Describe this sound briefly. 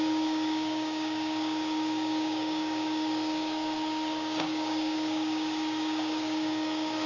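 Router spinning in a Festool CMS router table, a steady high whine, while a cherry workpiece taped to an MDF template is fed past a bearing-guided trim bit. The cut adds a rougher shaving sound that rises and dips as the wood is trimmed flush to the template.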